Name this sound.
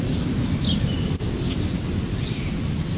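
songbird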